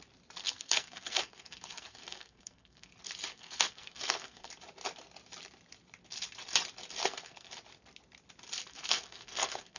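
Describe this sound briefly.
Plastic-foil trading-card pack wrappers crinkling and tearing as packs are opened by hand, in irregular bursts.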